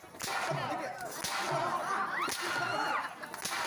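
Four sharp cracking blows about a second apart, one performer striking another in a staged comic beating, with voices between the strikes.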